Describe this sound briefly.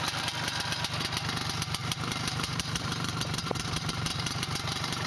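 MZ ETZ 301's single-cylinder two-stroke engine idling.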